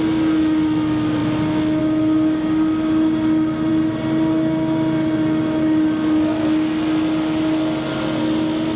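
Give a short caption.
Scag Windstorm stand-on leaf blower running steadily, a constant engine-and-fan whine over rushing air, with backpack leaf blowers running alongside.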